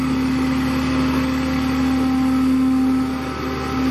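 Flatbed tow truck's engine running steadily at idle, a low drone with a steady pitched hum over it.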